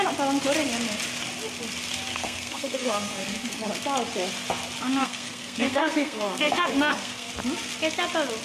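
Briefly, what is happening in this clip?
Fried rice sizzling in a nonstick frying pan while a spatula stirs, tosses and scrapes it in irregular strokes. A steady low hum runs underneath.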